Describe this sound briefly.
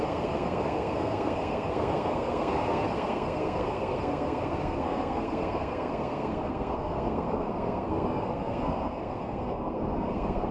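Wind rushing over the onboard microphone of an electric FPV flying wing in fast flight, with the motor and propeller whine as a steady tone on top.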